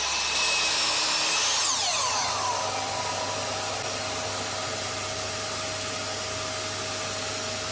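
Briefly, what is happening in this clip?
Makita slide compound miter saw with a newly fitted blade.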